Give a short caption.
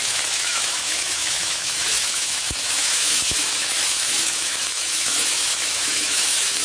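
Raw beef pieces sizzling in hot oil in an aluminium wok as they start to sear, stirred with a nylon spatula that scrapes and knocks against the pan now and then.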